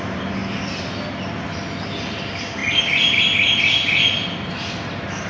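Small birds chirping in a quick chattering run for about two seconds, starting about halfway through, over steady outdoor background noise.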